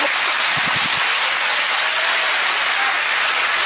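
Studio audience applause, a steady dense clapping.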